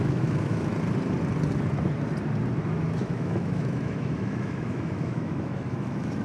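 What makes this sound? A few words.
traffic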